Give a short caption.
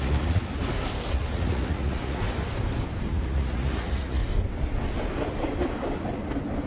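HO scale model passenger train running along the track, a steady rumble of wheels and motor on the rails.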